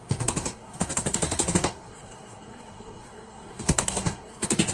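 Hammer tapping small nails through the fibreboard back panel of an IKEA GERSBY bookcase, in four quick runs of rapid blows.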